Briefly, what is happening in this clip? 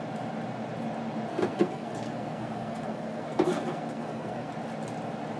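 Steady hum of a kitchen appliance or fan.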